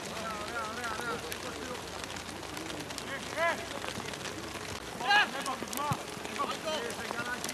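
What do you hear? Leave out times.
Scattered distant shouts and calls of football players and spectators over a steady background hiss, with a few sharp knocks.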